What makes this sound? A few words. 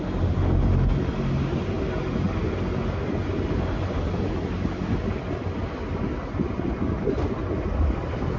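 car horn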